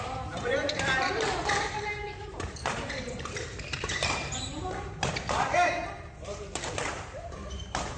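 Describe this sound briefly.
Badminton rally in a large indoor hall: sharp racket hits on the shuttlecock and players' footsteps on the court floor, repeated at irregular intervals and echoing in the hall, over background voices.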